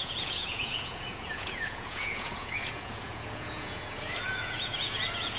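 Forest birds calling over a steady low hum: a rapid trilling call near the start that comes again about four and a half seconds in, with scattered short chirps between.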